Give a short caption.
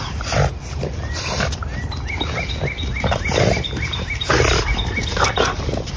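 Two Boston terriers play-fighting over a ball, making short, irregular dog noises.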